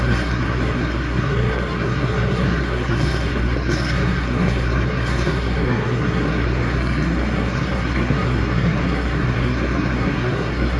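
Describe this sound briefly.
Crawler bulldozer's diesel engine running at a steady speed.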